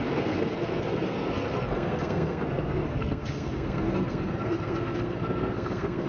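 Small engine of an open vehicle running steadily while driving, with wind rushing over the microphone.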